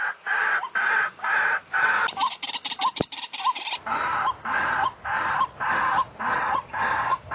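White-breasted waterhen calling in a steady, regular series of repeated notes, about two a second.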